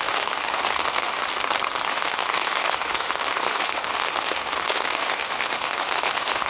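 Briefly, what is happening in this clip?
Steady rain falling, a dense crackle of many small drops striking surfaces, even throughout.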